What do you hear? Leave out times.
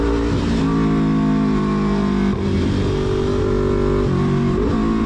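Loud exhaust note of a Yamaha MT-03's 321 cc parallel-twin engine through an SC-Project full CRT carbon exhaust, revving up and falling back again and again as the bike accelerates and slows.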